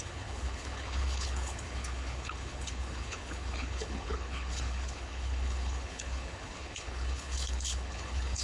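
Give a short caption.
A fork clicking and scraping through lettuce in a plastic salad container, with many small scattered ticks over a steady low rumble.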